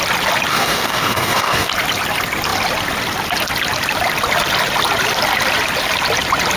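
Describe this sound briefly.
Water rushing and trickling steadily, dotted with sharp clicks and pops.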